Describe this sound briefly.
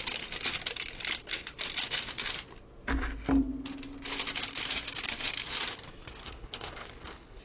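Clear plastic sleeves crinkling and crackling as enamel pins on backing cards are pulled out and handled: a dense, irregular rustle with a few brief lulls.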